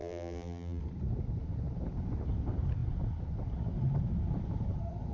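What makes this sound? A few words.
chainsaw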